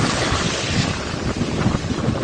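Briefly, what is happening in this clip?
Ocean surf breaking and washing up a sandy beach, a steady hiss that swells louder a few times as waves come in, with wind buffeting the microphone.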